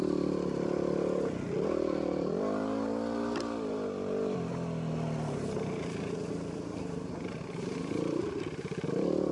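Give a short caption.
Yamaha WR250R's single-cylinder engine revving up and down over and over as the throttle is opened and closed.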